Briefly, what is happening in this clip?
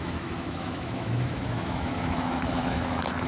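A steady low engine hum with wind buffeting the microphone.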